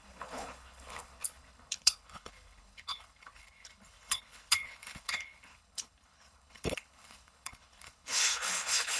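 Chopsticks clicking and tapping against a takeout chicken box and the food in it, in scattered short clicks. About seven and a half seconds in comes a noisy burst lasting about a second, as a paper tissue is pressed to the face.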